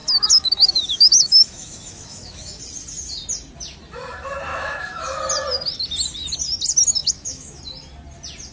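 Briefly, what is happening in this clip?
Cikrak daun (pare-pare) songbird singing.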